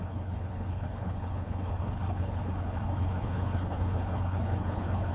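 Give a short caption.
EMD GP40FH-2M diesel locomotive running at the platform.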